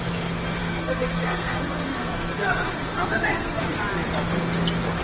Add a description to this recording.
From the station platform to the station hall exit direction, Binaural recordings, Sony PCM D50 + Soundman OKM II